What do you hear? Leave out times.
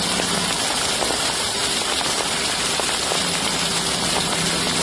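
Floodwater rushing and splashing over rocks in a small stream, a steady loud rush.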